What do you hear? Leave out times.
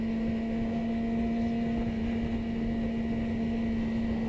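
Yamaha sport motorcycle engine running at a steady cruising speed, its pitch holding level, with wind rushing over the microphone.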